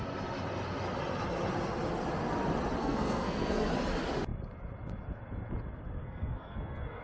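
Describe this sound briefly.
Twin-engine jet airliners on final approach passing low overhead.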